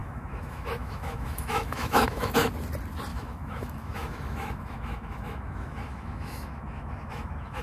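Rottweiler-Labrador and American Bulldog cross dog panting hard with its mouth open, a run of quick breaths, two of them louder a little over one and a half seconds in.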